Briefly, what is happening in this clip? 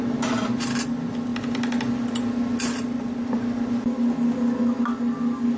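Drink-making sounds at a cafe counter: a few light clicks and knocks of a steel milk pitcher, glass and plastic cups being handled and set down, over a steady low hum.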